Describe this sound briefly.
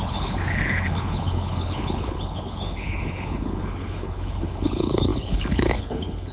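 A flock of Zwartbles sheep feeding at a trough, with a few short bleats among the sounds of the animals moving and eating.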